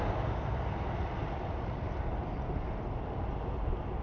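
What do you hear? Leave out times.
Boeing 747-400F freighter's four jet engines at takeoff power during the takeoff and climb-out.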